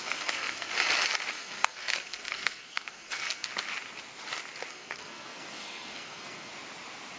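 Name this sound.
footsteps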